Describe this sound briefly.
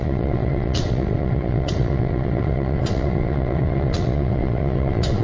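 EMD F7 diesel locomotives passing slowly: a loud, steady low drone from their 16-cylinder two-stroke 567 diesel engines, with a thin high whine on top.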